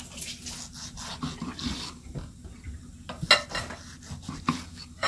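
Long kitchen knife slicing a yellow tomato on a wooden cutting board: faint cutting and scraping with a few light taps of the blade on the board, the sharpest about three and a half seconds in.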